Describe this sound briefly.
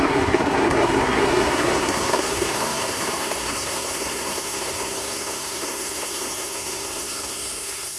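Small engine of a homemade band sawmill running steadily under load while the band blade saws lengthwise through a wooden beam, with an even hiss from the cut.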